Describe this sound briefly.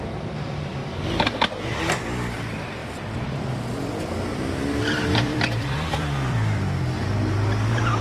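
Bajaj Pulsar stunt motorcycle's engine revving up and down.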